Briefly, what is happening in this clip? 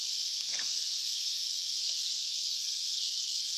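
Steady high-pitched insect chorus, with a few sharp clicks.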